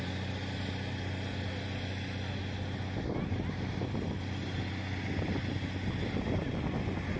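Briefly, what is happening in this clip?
Truck-mounted water-well drilling rig running.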